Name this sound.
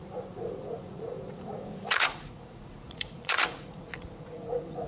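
camera shutter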